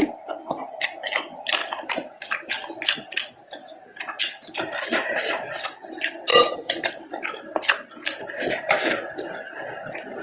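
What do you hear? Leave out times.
Close-miked eating sounds: chewing and slurping of meatballs and rice vermicelli in spicy soup, with scattered sharp clicks of a spoon and fork against the bowl.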